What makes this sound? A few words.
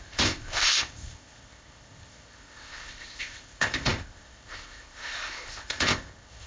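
worktable knocks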